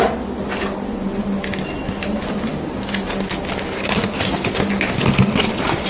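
Paper being handled: a sharp slap as an instruction booklet is put down on cardboard just after the start, then crisp rustling and crinkling of a paper leaflet from about three seconds in.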